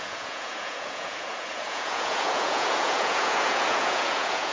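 Steady rush of water where a river current runs into the sea surf, swelling louder about halfway through.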